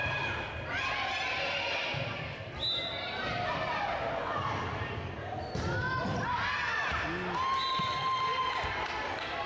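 Volleyball rally in a gym with a reverberant hall sound: players and spectators shouting and cheering throughout, with sharp smacks of the ball being hit about two and a half seconds in and about five and a half seconds in.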